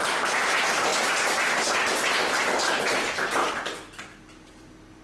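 Audience applauding: a dense burst of many hands clapping that thins out and dies away about four seconds in.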